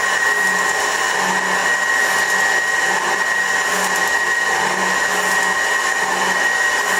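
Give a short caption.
Värnamo metal shaper running steadily while planing a steel part, its drive making a constant high whine with a faint regular pulse underneath.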